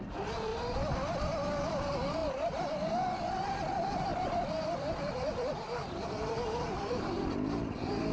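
Sur-Ron electric dirt bike motor whining under way, its pitch rising and falling with speed, over wind and ride rattle. Near the end a second, lower tone rises in steps.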